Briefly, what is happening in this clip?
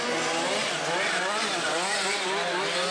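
Several 1:5-scale RC racing cars running laps, their small two-stroke petrol engines revving up and down. Their overlapping engine notes rise and fall continually as the cars brake and accelerate through the corners.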